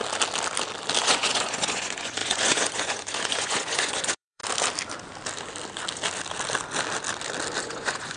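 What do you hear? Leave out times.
A plastic Ziploc bag worn over a hand crinkling and rubbing as wax sealant is worked into a leather work glove: a steady, busy crackle.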